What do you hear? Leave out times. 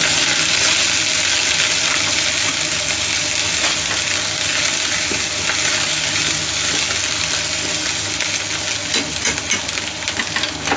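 Oil sizzling in a frying pan as chopped aromatics are stir-fried with wooden chopsticks.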